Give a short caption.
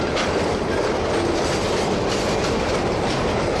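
Freight cars rolling past, a steady rumble and clickety-clack of steel wheels over the rail joints.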